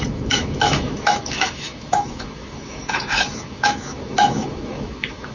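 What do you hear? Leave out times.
Chicken pieces sizzling in a frying pan as they are stirred with chopsticks, over a steady low hum.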